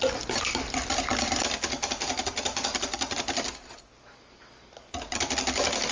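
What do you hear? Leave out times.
Wire whisk beating walnut paste and heavy cream in a glass mixing bowl: a fast clatter of the wires against the glass in two bouts with short pauses between.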